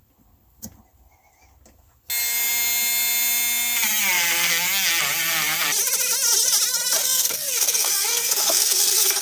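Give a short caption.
Hand file rasping in quick back-and-forth strokes across the rusty threaded end of a 1930s Rain King sprinkler's cast-iron arm, cleaning up the thread.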